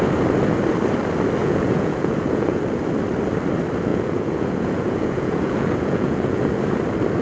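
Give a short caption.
Piaggio MP3 500 scooter riding at a steady speed: its single-cylinder engine drones evenly under a constant rush of wind noise.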